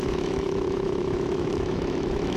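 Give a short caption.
Mini bike engine running hard at a steady high-speed drone, with heavy wind rush over the microphone.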